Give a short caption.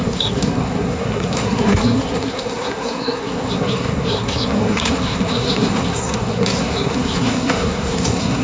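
Honeybee swarm buzzing with a steady, even hum as the cluster walks into a wooden nuc box.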